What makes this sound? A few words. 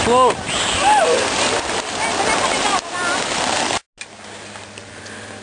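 voices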